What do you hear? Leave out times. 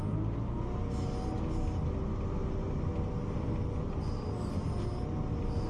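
JCB 4CX backhoe loader's four-cylinder diesel engine working under load as the loader pushes snow, heard from inside the cab. A deep, steady rumble carries a whine whose pitch slowly rises and falls with the engine's effort, and a few light rattles come through now and then.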